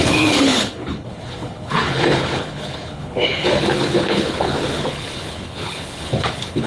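A power tool's motor running, then winding down with a falling whine about half a second in. Scattered knocks and bumps follow as someone crawls about inside a kitchen cabinet.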